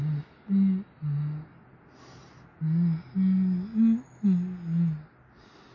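A person humming a tune with closed lips in short notes, about eight in all, stepping up and down in pitch, in two phrases with a pause between them.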